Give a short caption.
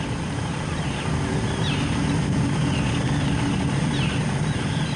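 Shorebirds calling in many short, quick down-slurred chirps over steady background noise.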